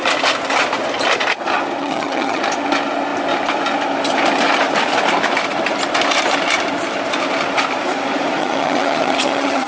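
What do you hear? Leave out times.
Kubota KX91-3 mini excavator's diesel engine running.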